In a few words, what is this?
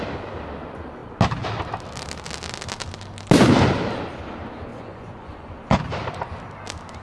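firework cake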